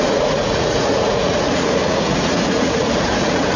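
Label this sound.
freight train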